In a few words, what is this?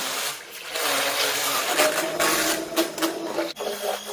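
hand blender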